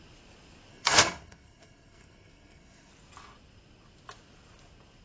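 One sharp mechanical clack about a second in, with a brief ring after it, then two faint clicks later on.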